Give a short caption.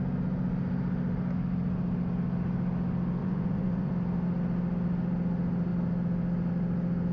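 Bus engine drone heard from inside the cab at a steady cruising speed, over the noise of tyres on a wet road.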